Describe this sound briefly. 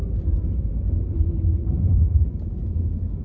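Steady low rumble of a moving road vehicle, heard from on board: engine and road noise, with a faint steady hum above it.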